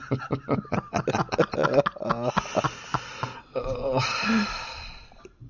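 Hearty laughter: a quick run of short laughs, then long wheezing breaths that die away near the end.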